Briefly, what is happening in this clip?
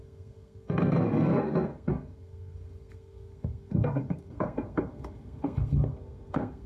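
Thin plastic food container being flexed and squeaked by hand as a chilled block of halva is worked loose.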